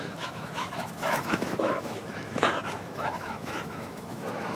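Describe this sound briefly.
A dog panting in short, irregular breaths.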